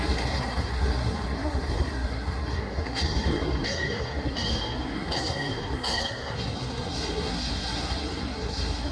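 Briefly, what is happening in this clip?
Diesel switching locomotive 1835 working and its passenger cars rolling slowly on the rails, with a steady low engine rumble.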